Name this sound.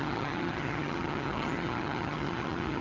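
extrusion machine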